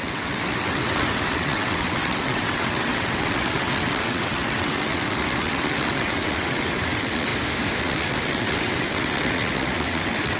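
Steady, heavy rush of a rain-swollen waterfall, a large volume of muddy floodwater pouring and crashing over rocks.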